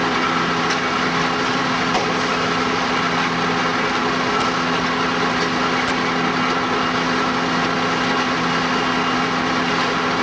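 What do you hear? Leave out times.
Fire engine's diesel engine running steadily at a constant speed, an even hum with a few faint clicks over it.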